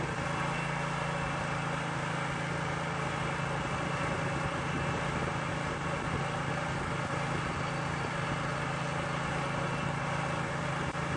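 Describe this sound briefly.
The onboard engine of an Aust-Mech ADOG drive-over grain pit running steadily at constant speed, driving the hydraulics while the drive-over ramps fold down.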